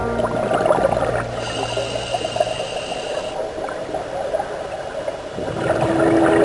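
Underwater sound of scuba bubbles, a gurgling, crackling bubble noise. A high steady tone sounds for about two seconds, and a lower steady tone starts near the end.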